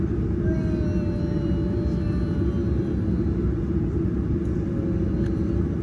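Steady low rumble inside the cabin of a Boeing 737-800 moving along the taxiway, its CFM56 engines running at low power. A faint thin whine drifts slowly down in pitch about a second in.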